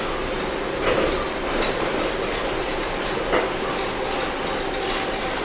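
Cabin noise of a rubber-tyred KL Monorail train in motion: a steady running drone with a motor hum, and a few short knocks along the way.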